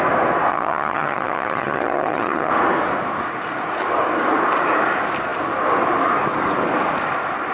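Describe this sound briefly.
Jet engines of a British Airways Boeing 767 climbing out after takeoff, heard as a steady rushing jet noise that swells and eases slightly.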